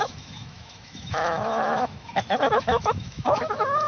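Backyard hens calling while foraging: three drawn-out, wavering calls, near the start, about one and a half seconds in and from about three and a half seconds in, with short ticks between them.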